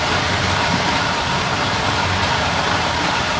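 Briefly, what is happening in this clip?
Blended chili paste sizzling as it fries in oil in a pan on a gas burner while being stirred.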